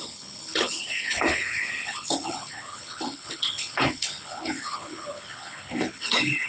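Steel perforated skimmer tapping and scraping against a kadai of frying oil as fried chicken kebabs are lifted out: a scatter of irregular sharp metal clicks, some with a brief high ring.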